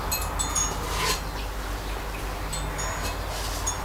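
Small chime-like metallic tinkling, a few brief high ringing notes early on and again about three seconds in, over a steady low hum, with a short scrape about a second in.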